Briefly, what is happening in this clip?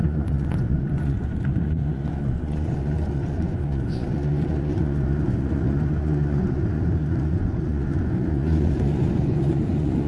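Cabin noise of a Boeing 737-900ER on final approach: steady engine and airflow rush with faint steady whine tones.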